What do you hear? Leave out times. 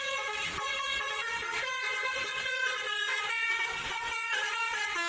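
Bus telolet horn, a multi-tone air horn, playing a fast tune of stepped notes.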